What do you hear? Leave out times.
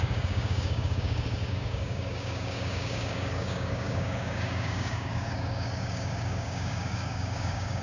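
New Holland combine harvesting soybeans.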